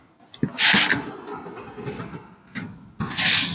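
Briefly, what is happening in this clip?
A few soft computer-keyboard clicks as a word is typed into the code editor.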